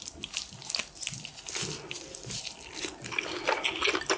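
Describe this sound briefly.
A person chewing and biting crispy noodle wraps close to the microphone: crunching and wet chewing with many small sharp crackles.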